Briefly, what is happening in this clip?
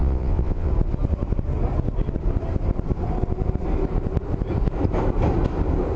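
Interior running noise of a New York City subway car on the IRT 1 line: a steady rumble with rattling and clatter from the wheels and car body.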